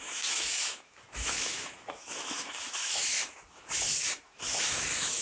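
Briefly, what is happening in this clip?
Soft rustling and wiping of a paper napkin rubbed over a plastic oilcloth tablecloth, in several short spells with silent gaps between.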